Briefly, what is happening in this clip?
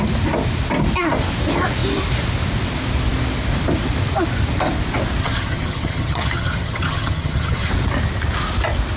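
Occasional short clicks and knocks from the control levers of a dead John Deere 450C crawler dozer being pushed and pulled, the engine silent, over a low steady rumble.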